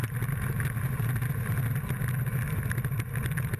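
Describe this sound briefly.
Loud, steady wind rumble buffeting the microphone of a camera mounted on a moving bicycle.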